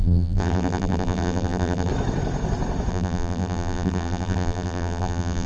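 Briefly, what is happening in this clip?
CH-47 Chinook tandem-rotor helicopter on the ground.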